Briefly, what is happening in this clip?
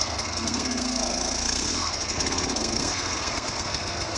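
Trail motorbike engines running and revving, the pitch rising and falling again and again.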